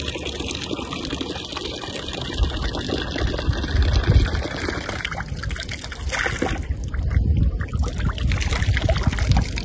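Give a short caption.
Water trickling and splashing steadily from the spout of a public drinking fountain.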